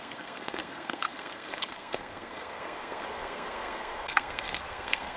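Shallow river running over stones, a steady rushing. A few sharp clicks sound over it, the loudest about four seconds in.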